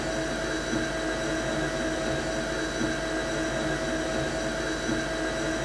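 Elektrobim SD18 rodless linear actuator's 24 V DC motor running steadily with an even whine, driving the TV-lift frame through its travel.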